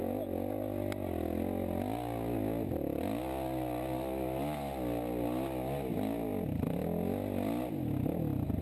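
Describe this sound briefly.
Dirt bike engine being ridden hard, its pitch rising and falling again and again as the throttle opens and closes and the gears change.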